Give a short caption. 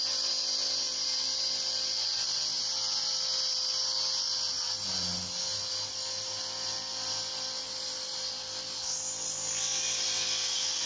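Table saw running while ripping a strip from a hardwood board fed past featherboards, a steady motor tone under the hiss of the cut.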